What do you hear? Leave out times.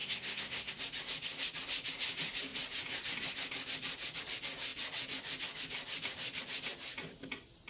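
Hand sanding with 80-grit sandpaper on a paint-stick sanding board, rasping back and forth in rapid strokes over fiberglass filler on a car door. It is loud enough to drown out speech.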